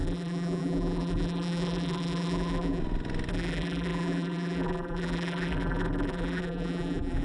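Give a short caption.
Kubota single-cylinder diesel engine of a two-wheel walking tractor running hard as it hauls a trailer of rice sacks through wet mud.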